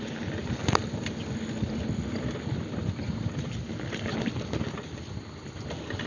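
Mountain bike rolling over a rough dirt trail: a steady tyre rumble with the bike rattling, and scattered clicks and knocks, the sharpest about a second in.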